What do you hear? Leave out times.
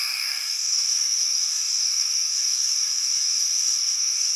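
Night insect chorus: a steady high-pitched trill from crickets or katydids.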